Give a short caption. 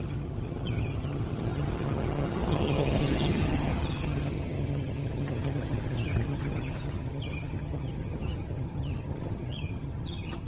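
Stroller wheels rolling over rough asphalt, a steady rumble.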